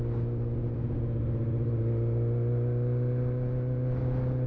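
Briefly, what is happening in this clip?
2019 Kawasaki ZX-14R's inline-four engine and exhaust running at low cruising revs.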